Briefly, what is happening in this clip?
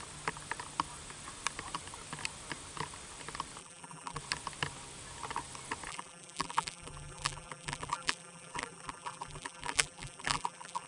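Tennis practice on a clay court: irregular sharp pops of a tennis ball struck by a racquet and bouncing, with lighter ticks and taps in between, over a steady hiss.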